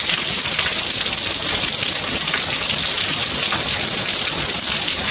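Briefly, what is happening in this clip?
Steady rain falling: an even, unbroken hiss with a fine patter of drops on a surface.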